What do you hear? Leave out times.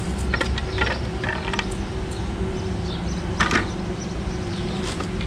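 A few light knocks and rustles of hands handling a plastic electrical enclosure and a cardboard-boxed thermostat, over a steady low hum.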